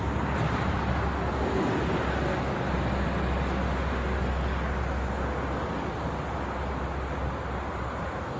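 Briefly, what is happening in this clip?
Steady noise of heavy highway traffic: trucks and cars passing at speed on a multi-lane toll road, tyre noise over a low engine rumble.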